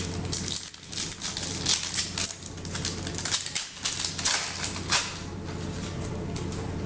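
Foil wrapper of a 2016 Optic baseball card pack crinkling as it is torn open and the cards pulled out. It makes a run of sharp crackles that dies down about five and a half seconds in.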